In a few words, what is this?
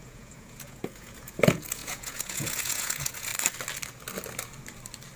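plastic packaging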